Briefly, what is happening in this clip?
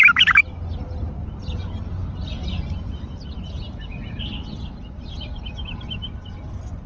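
Bulbul singing.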